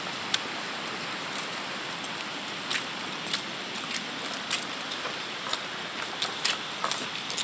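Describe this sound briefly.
Steady rush of a flood-swollen river, slowly fading.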